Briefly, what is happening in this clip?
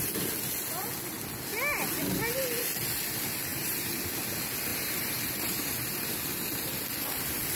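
Children's voices calling and shouting at a distance, in short scattered calls over a steady hiss, with irregular low rumbles of wind buffeting the microphone.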